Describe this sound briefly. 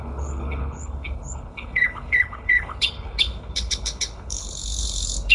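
Nightingale singing in separate phrases with pauses between them: runs of repeated piping notes, short whistles and dry, rapid rattling trills, over a low steady rumble.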